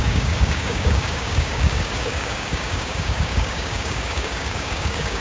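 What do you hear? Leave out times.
Steady rain falling on reservoir water, an even hiss.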